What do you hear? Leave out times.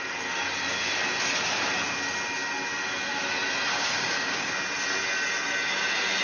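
Double-stack container cars of a freight train rolling past at steady speed, a continuous rumble and clatter of steel wheels on rail, with a steady high-pitched tone running through it.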